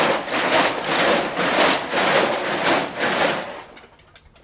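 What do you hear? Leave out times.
Full-body costumes covered in hundreds of metal cans rattling and clattering as the performers move, a dense jangle of many small metal knocks.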